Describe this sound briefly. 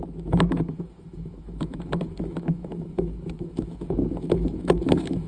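Close handling noise of a kite bar's safety-release assembly being worked by hand: irregular clicks and knocks of its plastic and metal fittings against the tabletop, with the rustle of lines, over a low steady rumble.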